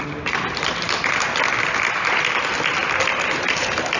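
Spectators applauding, the clapping swelling about half a second in and thinning out near the end.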